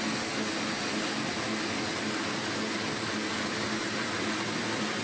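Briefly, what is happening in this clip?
Fully automatic two-colour double-embossing napkin making machine running steadily: an even, continuous mechanical noise with a steady low hum.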